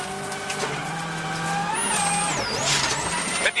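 Ford Focus RS WRC rally car's turbocharged four-cylinder engine running hard at high revs, heard from inside the cabin, with a high-pitched transmission whine over it. About two and a half seconds in, the revs and the whine dip and climb again as the car slows for a left-hander and pulls away, with a short rush of gravel and tyre noise.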